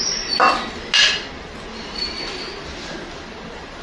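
A metal spoon clinks twice against a bowl while chicken pieces are spooned onto fries, the second clink louder and ringing.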